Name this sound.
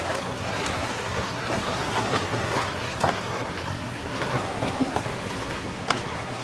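noise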